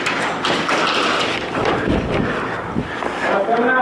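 Indistinct, unintelligible voices of players with scattered, irregular clicks and knocks from movement and gear.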